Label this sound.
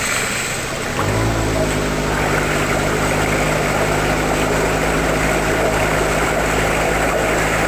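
outboard motor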